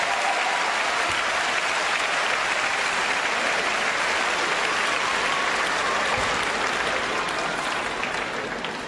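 Crowd of spectators applauding in a large hall after a rally, a dense steady clapping that dies down near the end.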